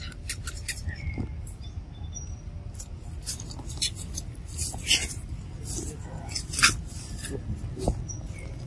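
Irregular close-up clicks and crackles from a macaque feeding and shifting about on dry leaf litter, the sharpest about six and a half seconds in, with a few faint short chirps.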